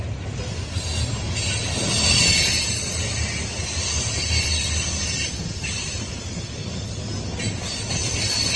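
CSX coal hopper cars rolling past on the track: a steady low rumble of steel wheels on rail under a high wheel squeal and hiss that swells about one and a half to two and a half seconds in.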